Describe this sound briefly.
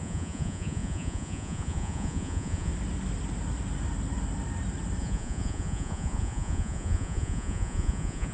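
Steady high-pitched chorus of evening insects, crickets trilling without a break, over a low steady rumble.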